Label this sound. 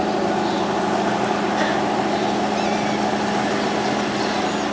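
engine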